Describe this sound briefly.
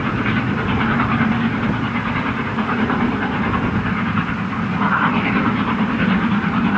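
LNER V2 class three-cylinder steam locomotive working a passenger train, its exhaust chuffing steadily, with a few louder beats along the way.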